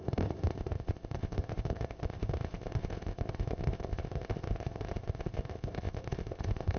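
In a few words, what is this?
tapping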